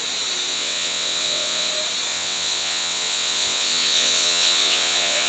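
Steady hiss of falling rain, growing slightly louder over the last couple of seconds.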